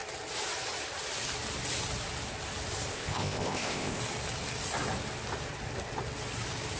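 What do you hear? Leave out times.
Oiled fish pieces sizzling on a charcoal grill in a wire grill basket, with scattered sharp crackles and pops.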